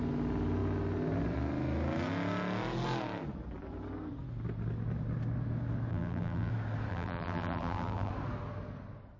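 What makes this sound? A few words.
car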